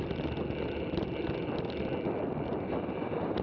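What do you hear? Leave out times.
Steady rushing noise of a mountain bike in motion, heard from a bike-mounted camera: wind on the microphone mixed with tyre noise on the paved and gravel track. Frequent small clicks and rattles from the bike run through it.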